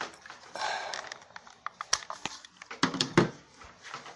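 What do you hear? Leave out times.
Things being moved about on a wooden desk.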